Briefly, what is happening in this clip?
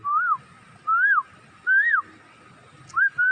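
A man whistling through his lips to imitate an animal call.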